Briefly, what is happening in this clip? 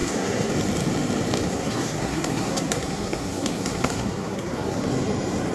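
Handheld butane blowtorch burning steadily as its flame sears mackerel.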